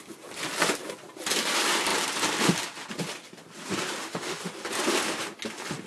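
Cardboard shipping box being opened by hand: flaps flexing and knocking, and crumpled brown packing paper rustling and crinkling as hands dig through it.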